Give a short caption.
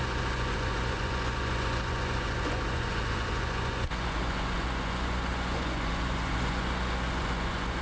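Engine of a REED A30HP trailer-mounted concrete pump running at a steady speed.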